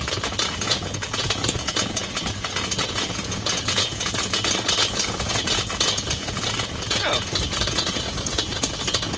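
Hand-pushed homemade coffee-grounds spreader rattling and clicking steadily as it rolls along a beet row, its metal frame, paddle wheel and grinder under the drum turning as the grounds drop out of the chute.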